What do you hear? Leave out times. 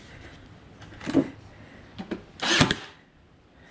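Cordless nail gun firing nails through a pine batten into door boards.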